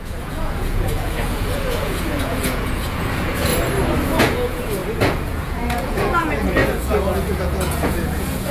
竹圍市場, Tamsui Dist., New Taipei City - Traditional markets
New Taipei City, Taiwan